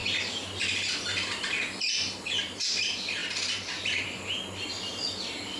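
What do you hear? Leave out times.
Pet budgerigars chattering in a rapid, continuous stream of high chirps and warbles, the courtship chatter of a pair.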